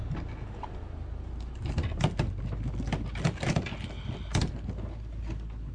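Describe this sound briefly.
Dungeness crabs being cleaned: a string of cracks and knocks as the shells are broken apart.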